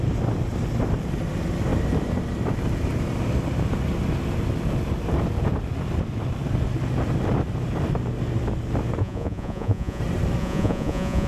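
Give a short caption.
Wind rushing over a bike-mounted camera's microphone, over the low running of a Benelli motorcycle's engine on the move; the engine note rises briefly a few times as it pulls.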